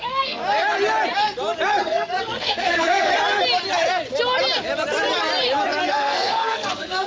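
Many voices talking over one another in a jostling crowd of protesters and police, loud and without a break.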